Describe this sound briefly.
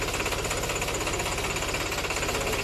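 Tractor's diesel engine running steadily with an even clatter, heard from the driver's seat.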